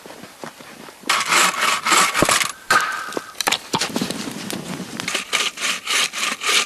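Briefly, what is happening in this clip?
Dry wood being broken and handled: sharp cracks of branches snapping.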